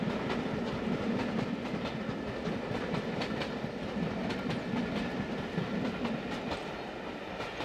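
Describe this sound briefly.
Stanier 8F 2-8-0 steam locomotive working hard up a steep climb with a heavy passenger train: a steady pounding exhaust and the clatter of the coaches' wheels rolling past.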